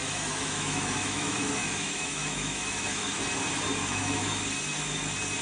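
Front-loading washing machine in its final spin, the drum motor running with a steady hum and a faint higher whine.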